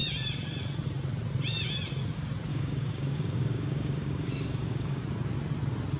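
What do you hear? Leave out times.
Outdoor ambience: a steady low rumble of distant road traffic under scattered high chirping calls.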